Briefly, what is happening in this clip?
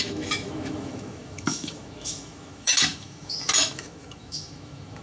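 Metal utensil clinking and scraping against a cut-glass plate: about a dozen sharp, irregular clinks, some with a brief bright ring.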